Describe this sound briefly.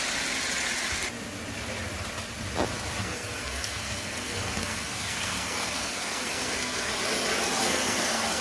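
HO-scale model trains running on the layout: a steady low motor hum with the rolling hiss of wheels on the rails.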